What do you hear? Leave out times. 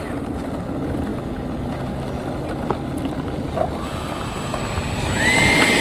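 Electric ducted fan of a radio-controlled F-15 model jet taxiing after landing. A low steady rush runs for most of the time.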